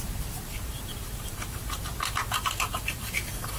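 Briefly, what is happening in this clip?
A metal tool scraping and prying pressed black eyeshadow out of its plastic compact.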